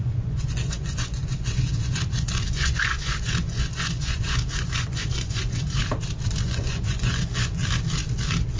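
A Gelatos crayon rubbed back and forth on bubble wrap: a faint run of quick rubbing strokes, starting about half a second in.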